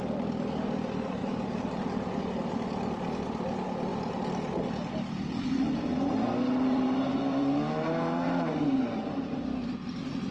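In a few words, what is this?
motorcycle engine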